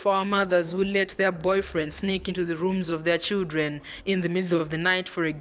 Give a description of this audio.
Linda Gabriel, “Sins of our Mothers…”, for these recordings, we decided to move to the large backyard office at Book Cafe. Evenings performances picked up by then and Isobel's small accountant office a little too rich of ambience .... some were broadcast in Petronella’s “Soul Tuesday” Joy FM Lusaka on 5 Dec 2012: